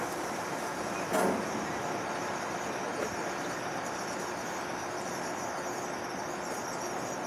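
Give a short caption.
R62A subway train rolling slowly over yard track, a steady rumble of wheels on rail.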